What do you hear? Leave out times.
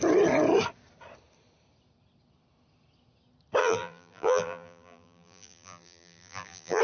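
Carolina dog barking in excited play.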